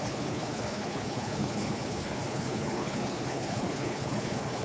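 Steady hum of a stationary MTR M-Train standing at the platform, its air-conditioning and auxiliary equipment running.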